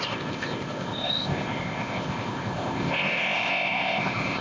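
A sheep bleating in a flock: one long bleat about three seconds in.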